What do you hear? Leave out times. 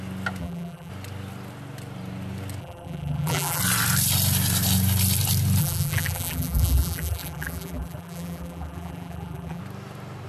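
An expandable garden hose's plastic connector is worked off an outdoor spigot.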